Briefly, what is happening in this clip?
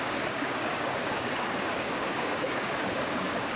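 Steady rushing of a rocky stream running over stones, constant throughout.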